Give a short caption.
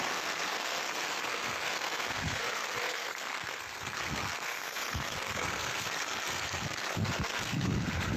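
Steady hiss of heavy rain.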